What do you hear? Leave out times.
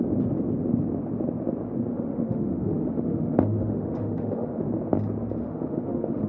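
Heavy rain falling steadily: an even, low rushing with scattered sharp ticks of drops.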